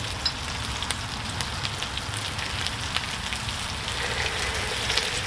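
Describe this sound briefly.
Thin-sliced pork belly sizzling and spitting in a shallow grill pan, a steady crackling hiss.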